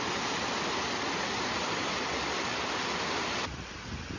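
Small woodland waterfall, water splashing down rock ledges in a steady rush. About three and a half seconds in, the rush drops suddenly to a quieter level.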